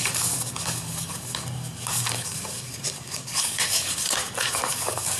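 Paper rustling and crackling as folded instruction leaflets are handled and opened out, with a denser run of sharp crinkles about four seconds in.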